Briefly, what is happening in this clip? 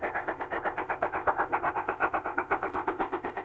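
Steam locomotive 3801, a 4-6-2 Pacific, working steam with an empty carriage train.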